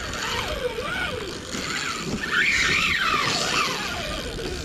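Wind buffeting the microphone and water sloshing against a kayak hull, with faint wavering cries that rise and fall about halfway through.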